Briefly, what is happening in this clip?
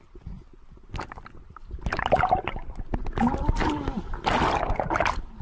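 Underwater audio from a diver's camera.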